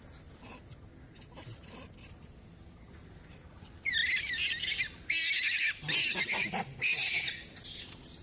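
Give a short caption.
A monkey shrieking.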